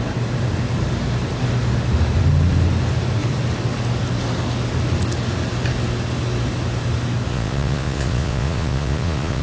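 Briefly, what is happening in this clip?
A steady low hum.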